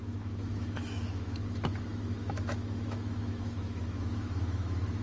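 Mitsubishi Pajero engine idling steadily at low revs, heard from inside the cabin. It runs normally after a cylinder-head overhaul. A few light clicks of oscilloscope lead connectors being handled sound over it.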